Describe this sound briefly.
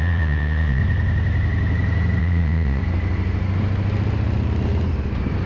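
Harley-Davidson Fat Boy 114's Milwaukee-Eight V-twin running through a Vance & Hines exhaust while riding: a steady, heavy low rumble under a thin high whine that drifts slowly in pitch.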